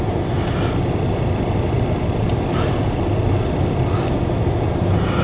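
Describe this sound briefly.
Steady low vehicle rumble heard from inside a car's cabin.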